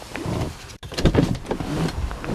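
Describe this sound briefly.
Interior trim of a Ford Mustang being handled.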